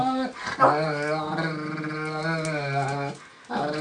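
A Weimaraner's drawn-out grumbling growl: a short one at the start, then one long, steady one from about a second in that cuts off shortly before the end.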